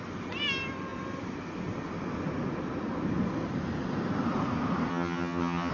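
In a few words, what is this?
cat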